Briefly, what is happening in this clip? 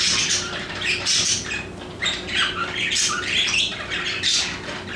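A spatula scraping and stirring inside a blender jar in repeated, irregular strokes. The blender is switched off while thick batter is worked by hand to push down dry flour stuck on top.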